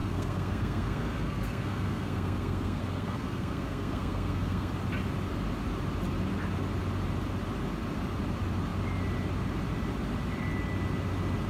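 Steady low rumble of street traffic muffled through a café's glass front, over a constant low hum.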